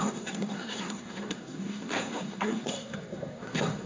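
Gloves being pulled onto the hands: soft rustling with a few sharp snaps and clicks, the sharpest about three seconds in.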